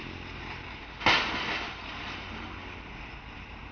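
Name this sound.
pile driver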